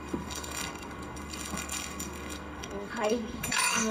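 A sealed cardboard box being opened by hand: small scrapes and clicks, then near the end a short, loud tearing rasp as the clear tape seal is pulled off the box.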